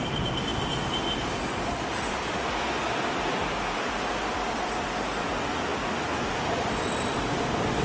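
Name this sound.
traffic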